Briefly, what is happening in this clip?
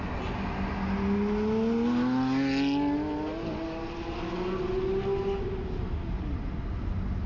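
Porsche 997.2 GT3's 3.8-litre Metzger flat-six, breathing through a SharkWerks center-section exhaust, accelerating.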